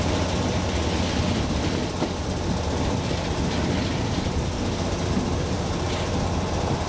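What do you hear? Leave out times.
Diesel railcar running under power, with a deep steady engine drone and a rolling rumble of wheels on track.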